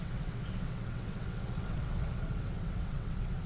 La Spezia province, Cinque Terre national park - trail 6 towards Volastra
on a mountain trail towards Volastra. hikers passing by occasionally. diesel engine of a ferry coming from the sea far away.